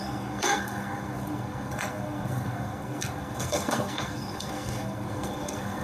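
Plastic serving spoon knocking and scraping against an aluminium pot while scooping biryani rice: one sharp knock under a second in, then a few lighter taps, over a faint low hum.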